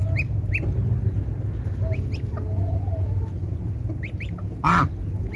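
Goslings peeping in short, high chirps while pecking at their food, with a fainter low call now and then. About five seconds in comes one brief, louder sound.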